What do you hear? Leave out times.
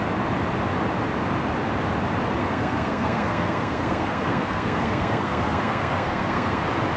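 Joren Falls, a waterfall plunging into its plunge pool, and the stream running over rocks below it.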